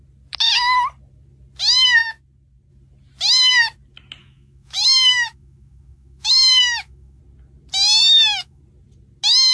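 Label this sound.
cat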